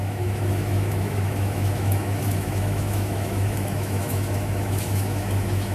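Yeast doughnuts frying in a pan of hot oil: gentle bubbling with a few faint crackles, over a steady low hum.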